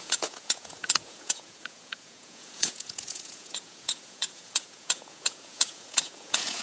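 Flint knapping: a hammer stone striking a piece of flint, a series of sharp clicks about two a second with one much louder strike about three seconds in.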